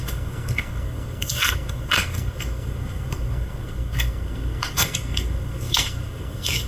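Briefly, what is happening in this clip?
Scattered small clicks and crackles from hands handling a clear plastic compartment box and pressing clay and fingers into slime strewn with sequins and foam beads, over a low steady hum.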